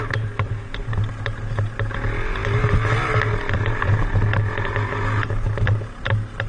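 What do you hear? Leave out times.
Yamaha DT175's single-cylinder two-stroke engine running while the bike is ridden, its revs rising and falling over and over.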